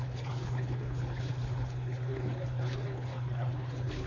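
Tap water running onto a plate in a stainless-steel sink as the plate is washed by hand, with a steady low hum underneath.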